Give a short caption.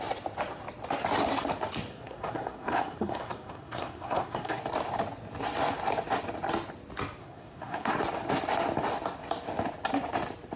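Sheets of printed paper rustling and crinkling, with scattered light clicks and taps, as two paper halves of a model are handled, pressed together and taped along the seam.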